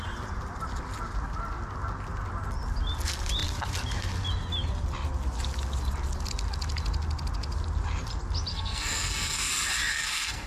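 Ducks and geese calling, with scattered short bird calls and clicks over a steady low rumble. Near the end comes a loud rush of noise lasting about a second and a half.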